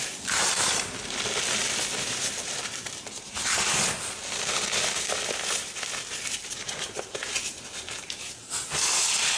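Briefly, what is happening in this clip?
Hands squeezing and crumbling soft, dusty reformed gym chalk into powder: a gritty crunching and crumbling.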